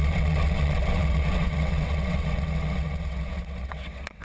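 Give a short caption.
BMW S1000RR inline-four engine running at low revs as the bike rolls along, a steady low drone.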